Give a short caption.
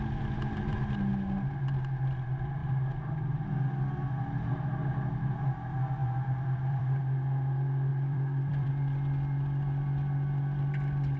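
Mazda MX-5 race car's inline-four engine heard from inside the cockpit at race pace. Its pitch rises as the revs climb and drops back at the gear changes, over a constant low drone.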